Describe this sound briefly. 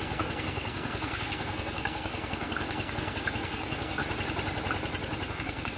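Small electric motor spinning the threshing drum of a homemade cardboard-and-PVC toy rice thresher, running steadily with scattered light ticks.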